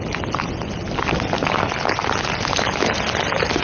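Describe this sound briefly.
Heavy rain, with many separate drops ticking close to the microphone and on the angler's waterproofs.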